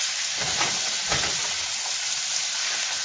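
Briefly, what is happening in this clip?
Vegetables and shredded chicken sizzling in a frying pan as they are tossed and stirred with a spatula, with a steady hiss and repeated scraping strokes.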